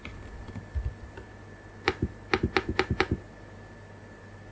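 Computer keyboard typing: a few single keystrokes, then a quick run of about ten just past the middle, over a faint steady hum.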